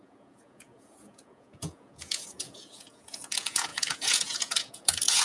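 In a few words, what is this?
card pack wrapper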